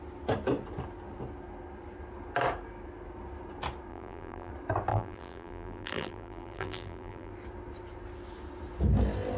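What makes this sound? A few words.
espresso machine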